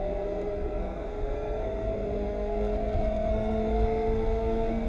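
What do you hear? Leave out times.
Mazda Miata race car's four-cylinder engine heard from inside the cockpit under racing load, its revs climbing and falling through the corners.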